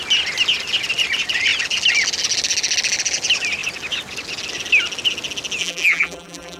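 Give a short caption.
A mixed flock of shorebirds calling.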